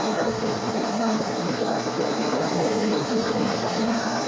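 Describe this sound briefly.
Coal briquetting plant machinery running.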